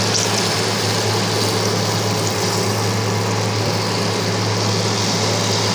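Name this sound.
deep frying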